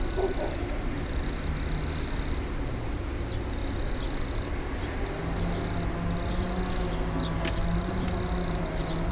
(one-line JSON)
{"title": "Chevaline, France - Paysage de Chevaline", "date": "2022-08-16 17:40:00", "description": "Depuis la cabane n°3 Pré du trot au dessus de Chevaline. Festival des cabanes 2022. Interprétation improvisée en tant que xylophone. Non comprise dans ce son.", "latitude": "45.76", "longitude": "6.22", "altitude": "602", "timezone": "Europe/Paris"}